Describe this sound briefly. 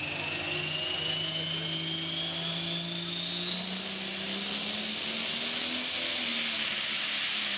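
Turbocharged super/pro stock diesel pulling tractor launching and pulling the sled.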